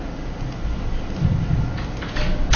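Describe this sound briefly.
A few faint clicks.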